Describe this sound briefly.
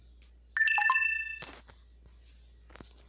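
Phone being handled close to its microphone.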